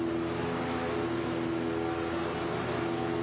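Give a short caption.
Corrugated cardboard production line running: a steady machine hum with a few held tones over an even mechanical noise, unchanging throughout.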